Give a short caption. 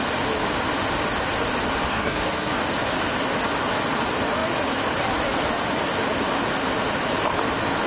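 Waterfall pouring into a plunge pool: a loud, steady rush of falling water.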